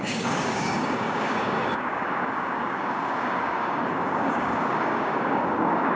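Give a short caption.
Diesel freight train of bogie flat wagons loaded with steel rolling past, its wheels squealing and clicking over the pointwork.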